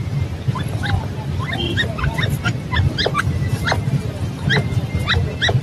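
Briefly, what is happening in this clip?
Young grey francolins giving faint, short, rising peeps, many of them scattered irregularly, over a low steady background rumble.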